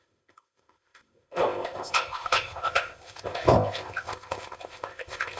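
A dog eating cooked rice from a plastic basin, heard close up: a quick, dense run of mouth clicks and chewing sounds starting about one and a half seconds in, with one louder knock in the middle.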